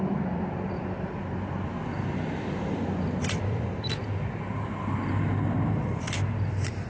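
DSLR camera shutter clicking four times, in two pairs, each pair a little over half a second apart, over a steady low background rumble.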